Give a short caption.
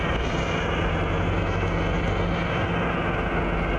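Volvo B7RLE bus engine and its cooling fan running loud and steady, heard from inside the saloon.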